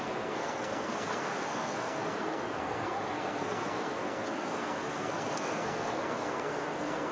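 Large container ship HMM GAON passing close by: a steady rushing of water along its hull with a low, even hum from the ship underneath.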